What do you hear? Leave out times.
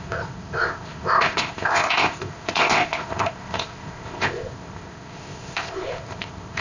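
Aftermarket chrome grille insert being pressed and pushed into a 1991–96 Chevrolet Caprice/Impala grille shell by hand.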